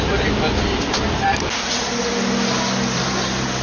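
Tour bus engine and road rumble heard inside the cabin while driving, with a voice over it. Under two seconds in it cuts off abruptly and gives way to a quieter, steady low hum.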